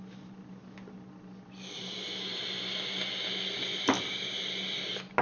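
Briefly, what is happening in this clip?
Small hand tools, a screwdriver and pliers, being handled and set down on a cloth-covered table: a few sharp clicks and knocks.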